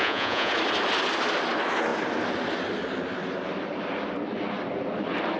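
Cessna A-37 Dragonfly jet flying past low, its twin General Electric J85 turbojets giving a steady, loud jet noise that eases slightly about halfway through.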